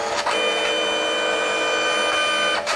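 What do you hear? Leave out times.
Canon Selphy CP1300 dye-sublimation photo printer at work.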